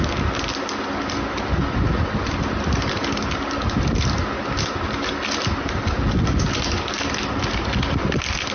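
A clear plastic packet of rubber gaskets crinkling and crackling as it is handled, with many small sharp clicks scattered through, over a steady low background rumble.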